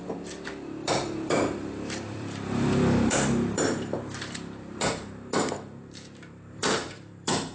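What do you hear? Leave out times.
A hammer striking a concrete floor over and over, chipping and roughening the cement so the tiles will stick.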